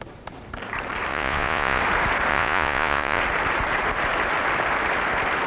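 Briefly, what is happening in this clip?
Studio audience applauding.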